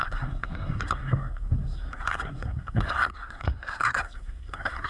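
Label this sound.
crab pot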